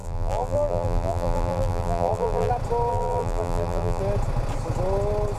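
Vehicle engines idling side by side, a steady low rumble, with a man's voice talking faintly over it.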